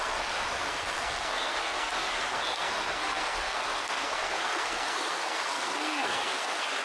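Steady rush of a shallow river flowing over a stony bed.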